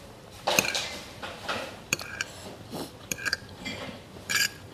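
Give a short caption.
A metal fork clinking and scraping against a ceramic bowl while scooping glass-noodle salad, making a series of short clinks with a brief ring.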